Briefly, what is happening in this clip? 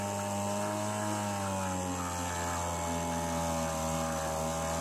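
Aqua Bug outboard motor pushing a canoe along, running steadily.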